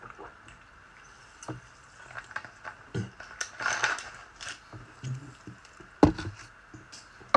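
Handling noise from a glass bottle after drinking: a string of small clicks and knocks, with two sharper knocks near the end.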